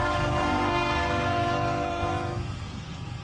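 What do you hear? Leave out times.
Union Pacific freight locomotives passing close by, their air horn sounding long, long, short, long, the grade-crossing signal. Under and after the horn, a continuous low rumble of the diesels and the freight cars rolling past.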